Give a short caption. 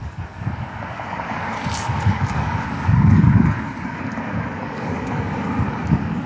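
Dog tugging and jumping on a spring-pole rope.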